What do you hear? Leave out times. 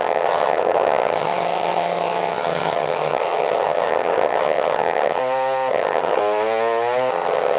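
Modified Stihl MS661 chainsaw at full throttle, ripping a long cut along a log in a chainsaw mill.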